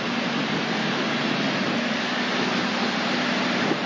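Toyota LandCruiser 4WD driving along beach sand, its engine a steady hum under a constant rush of wind and surf.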